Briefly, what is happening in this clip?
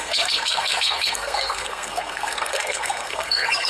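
Small songbirds singing a busy mix of sharp chirps, warbles and quick trills over a trickle of running water.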